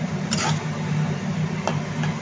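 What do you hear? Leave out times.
Metal spatula scraping and clicking against the side of a cooking pan while stirring a simmering prawn curry.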